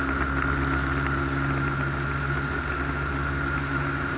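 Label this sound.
motorcycle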